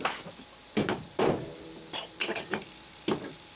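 A small hammer tapping a steel transfer punch against a cast aluminium base several times to mark hole centres. The sharp metallic taps come in short clusters, and the hardest comes about a second in.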